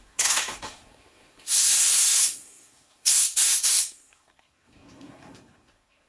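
Compressed-air blow gun with a long extension nozzle, fed by an air hose, fired in blasts of hissing air. There is a short blast, then a longer one of nearly a second, then three quick blasts in a row.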